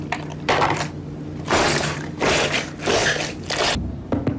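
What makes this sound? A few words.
slime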